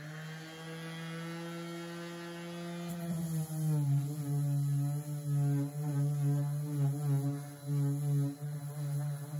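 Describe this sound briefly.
Cordless random orbital sander with 120-grit paper starting up and running with a steady hum.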